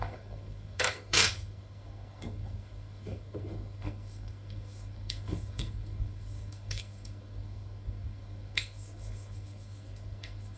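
Small clicks, taps and scrapes of hands handling the plastic and metal parts of a disassembled Canon LBP251 laser printer, with two sharp clicks about a second in, over a steady low hum.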